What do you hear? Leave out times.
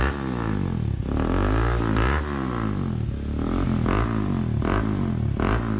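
Bajaj Rouser 200NS single-cylinder engine revved in repeated blips through an aftermarket Villain slip-on muffler.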